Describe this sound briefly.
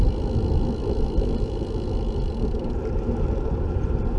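Wind buffeting the handlebar camera's microphone, with tyre noise, as a recumbent trike rolls along a paved path. The rumble is steady.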